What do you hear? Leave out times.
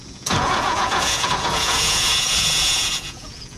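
1958 Ford F100's six-cylinder engine being started over and over.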